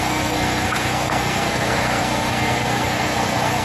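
A small engine running steadily at a constant speed, a continuous drone, with a couple of faint clicks about a second in.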